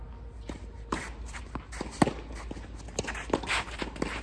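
Footsteps and shuffling of a tennis player walking into position on the court, a run of irregular soft knocks with one sharper knock about two seconds in.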